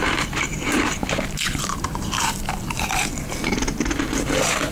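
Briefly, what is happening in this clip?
Chunks of white powdery ice being bitten and chewed.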